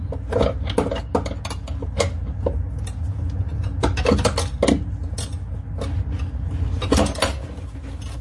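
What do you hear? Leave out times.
Scattered clinks, taps and knocks of tools and plumbing parts being handled while working on a bathroom sink's drain and supply lines, over a steady low rumble.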